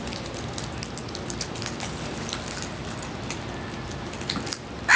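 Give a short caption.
House crows cawing: five loud caws.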